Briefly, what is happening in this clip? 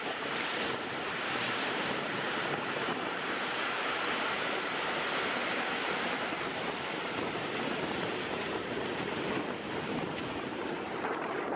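Aquatic weed-harvester boat's engine running steadily as its front conveyor lifts and tips a load of cut waterweed onto the bank.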